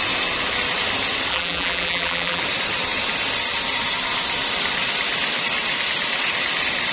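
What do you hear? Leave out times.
Sawmill band saw running steadily and cutting through a teak log, a constant hiss with a high whine that does not change.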